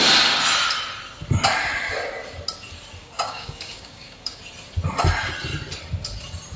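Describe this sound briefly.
A lifter pressing on a seated shoulder-press machine: forceful breaths and exhales, with several sharp metal knocks and low thumps from the machine as the weight moves.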